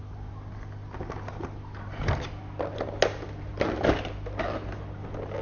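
Black plastic plant trays and clear plastic blister packaging handled on a wooden table: a run of irregular clicks, knocks and crinkles of plastic, beginning about a second in, the sharpest about two and a half seconds in.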